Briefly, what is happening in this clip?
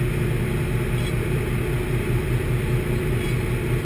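Steady low drone of a workboat's engine machinery running on board: an even hum with a fainter, higher tone above it, unchanging throughout.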